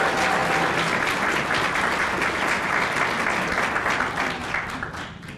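Audience applauding after a name is called, a dense patter of many hands clapping that dies away near the end.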